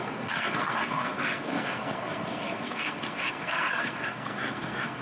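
Pit bulls at play, panting, with a few short, breathy bursts about half a second, a second, and nearly four seconds in.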